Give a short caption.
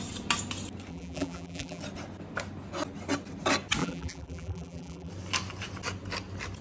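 Kitchen food-prep sounds: knocks, clinks and scrapes of a knife and utensils on a wooden cutting board and steel bowls, over a steady low hum.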